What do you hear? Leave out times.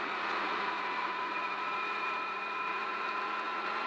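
Rally car engine at full throttle, held at high revs in a high gear with an almost steady note as the car accelerates, heard from inside the cockpit over a continuous rush of gravel and wind noise.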